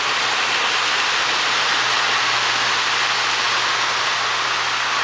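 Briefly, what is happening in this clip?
Several O-gauge electric toy trains running around a layout at once: a steady whir and rattle of motors and wheels on three-rail track, with a low hum underneath.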